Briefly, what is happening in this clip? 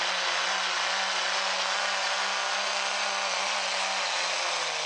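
Turbocharged diesel pickup truck pulling a sled at full throttle.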